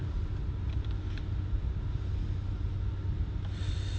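Volvo S60 T6 idling, heard from inside the cabin as a steady low rumble, with a brief soft rustle near the end.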